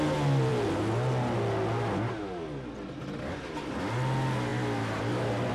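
A small petrol engine revs up twice. Each time its pitch jumps, settles a little lower and holds steady for about two seconds, with a lower, rougher stretch in between.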